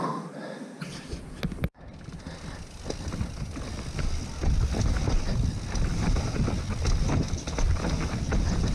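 Mountain bike riding down a dirt trail: a noisy rumble full of clicks and rattles from the tyres and bike over the rough ground, quiet at first and growing louder as speed builds from about four seconds in.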